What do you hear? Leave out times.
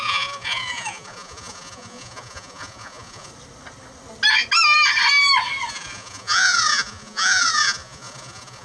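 Several roosters crowing one after another, about eight crows, some close and loud, others fainter and farther off.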